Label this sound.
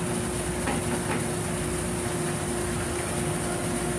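machinery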